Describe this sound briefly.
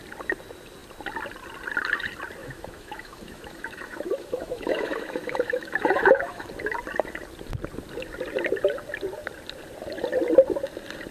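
Water sloshing and gurgling around a camera held underwater while swimming, sounding muffled.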